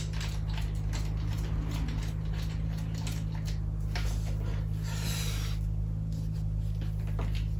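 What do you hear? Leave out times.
Spark plugs being fitted into a Harris-built Pinto engine: scattered light metallic clicks and taps of hands and tools at the cylinder head.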